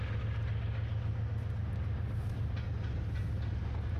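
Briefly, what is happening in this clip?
Diesel freight locomotives passing at the head of a freight train, their engines running with a steady low rumble.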